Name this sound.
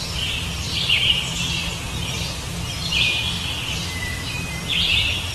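bird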